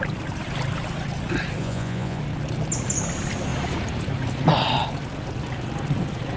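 Seawater lapping and sloshing around a swimmer, with one louder splash about four and a half seconds in as an arm moves through the water, over a steady low hum.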